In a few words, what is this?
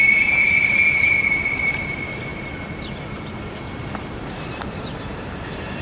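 train wheels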